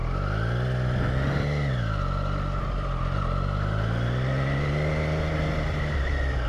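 Triumph Street Triple RS's 765 cc three-cylinder engine pulling away. Its pitch rises, drops about one and a half seconds in, climbs again more slowly and falls off near the end. The sound cuts out for an instant just before the end.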